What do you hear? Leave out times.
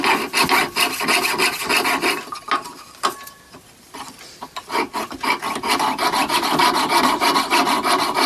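Jeweler's saw blade cutting through a metal fork in quick back-and-forth rasping strokes, the blade freshly waxed as it goes into a turn.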